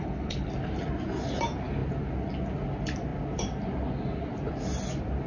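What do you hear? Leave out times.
Metal fork clinking and scraping against a ceramic plate while twirling spaghetti.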